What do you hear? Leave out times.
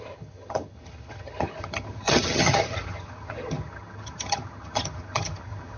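Scattered metallic clicks and clacks of a Rock Island Armory VR80 12-gauge semi-auto shotgun being handled on a shooting bench.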